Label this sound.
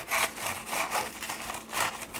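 cloth rubbing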